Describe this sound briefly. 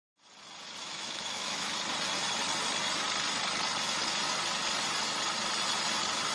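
Road-works machinery: a few short clattering noises.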